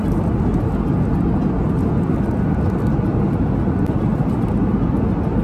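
Steady airliner cabin noise from the engines and airflow, a continuous low rushing without breaks.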